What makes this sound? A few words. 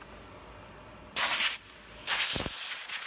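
air blow gun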